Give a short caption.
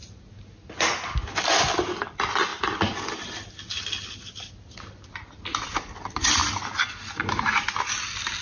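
Small plastic containers clicking and glitter, sprinkles and foam beads pouring and rattling into a glass dish, in four spells with sharp clicks between and short quiet gaps.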